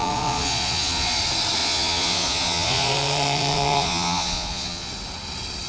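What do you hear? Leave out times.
Two pocket bikes' small two-stroke engines racing at high revs with a high, chainsaw-like buzz. The pitch climbs and drops back several times as the riders open and close the throttle.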